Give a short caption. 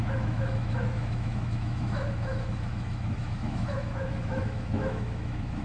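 Road roller's diesel engine running steadily as the roller crawls along, with a dog barking repeatedly in short barks over it.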